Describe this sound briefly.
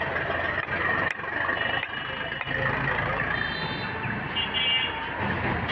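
Street traffic: engines of passing vehicles running.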